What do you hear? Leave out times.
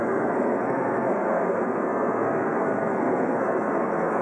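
Steady cabin noise of an airliner in flight, an even roar of engines and rushing air, heard from inside the passenger cabin as the plane comes down low over the city on approach.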